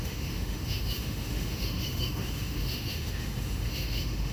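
Crickets chirping faintly in short repeated pulses over a steady low hum.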